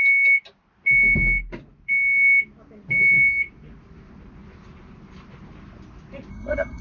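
Minivan's power liftgate opening: four high warning beeps, evenly spaced about a second apart, with a low thunk during the second beep.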